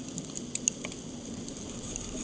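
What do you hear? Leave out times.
Light, irregular pattering and ticking on dry leaf litter over a steady hiss.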